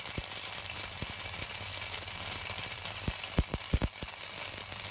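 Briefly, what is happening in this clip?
Flux-core wire welding arc from a Sealey Mighty MIG100 gasless welder laying a bead on 3.5 mm steel at maximum current: a loud, steady crackle with scattered sharper pops and a low hum under it.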